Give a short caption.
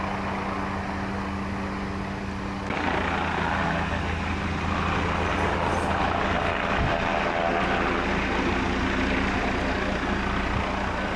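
Helicopter turbines and rotors running with a steady low hum and blade noise.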